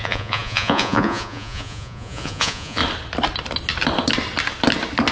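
Irregular clicks and knocks as a removed, broken CV drive axle from a Nissan 240SX is picked up and handled over a concrete floor, its metal joints and shaft clacking.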